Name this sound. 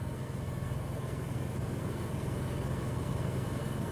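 fire engine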